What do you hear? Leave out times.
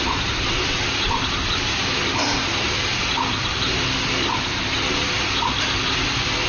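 Direct-to-garment T-shirt printer printing.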